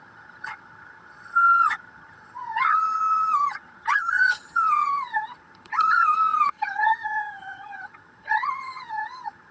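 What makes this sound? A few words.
dog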